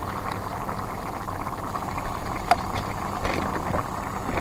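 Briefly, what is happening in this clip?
Paneer gravy simmering in a pan on a camping gas stove: a faint, steady bubbling hiss, with a few light clicks and knocks.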